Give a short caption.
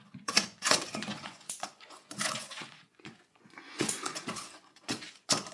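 A cardboard tube being batted back and forth under a door by a cat, clattering and scraping against the wood floor and the door edge in quick irregular taps.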